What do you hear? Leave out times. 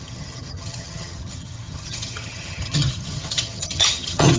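Handling of trading cards and packs in a quiet room: a soft knock.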